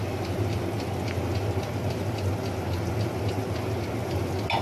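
Electric oven running with a steady low hum while puff pastries bake inside, with faint crackling and sizzling from the pastry as it cooks. One sharper click near the end.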